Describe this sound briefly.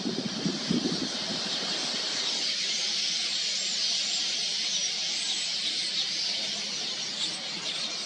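A dense, unbroken high-pitched chatter from a huge flock of red-billed queleas, made of countless overlapping chirps.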